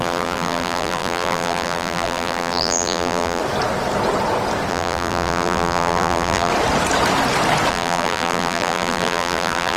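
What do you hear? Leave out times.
Shallow river rushing steadily over stones.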